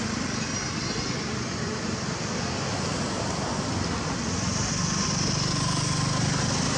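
Road traffic running steadily, with a vehicle passing louder from about four and a half seconds in.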